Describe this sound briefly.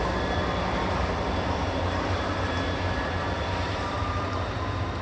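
Shore Line East commuter train pulling away, a steady rumble of running gear with a low hum and faint thin squeal from the wheels, fading gradually as it recedes.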